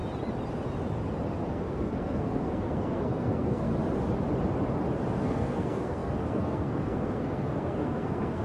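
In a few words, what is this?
ocean waves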